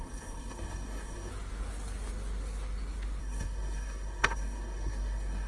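Honey bees buzzing steadily around an opened hive as a bee-covered frame is lifted out. A single sharp click rings out briefly about four seconds in.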